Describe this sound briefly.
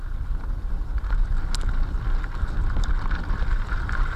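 Rumble and rattle of a mountain bike ridden over a rough, partly frozen forest trail, with heavy wind buffeting on the action camera's microphone. A few sharp knocks from the bike jolting over bumps.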